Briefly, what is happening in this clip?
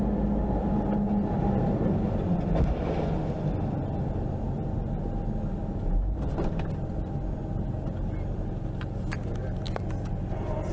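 Vehicle engine and road noise picked up by dashcams, changing abruptly several times as one recording cuts to the next.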